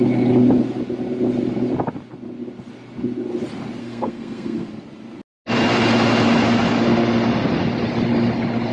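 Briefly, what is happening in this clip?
Boat running at speed under an Evoy 300+ electric outboard prototype: rushing wind and water from the wake, with a steady low hum underneath.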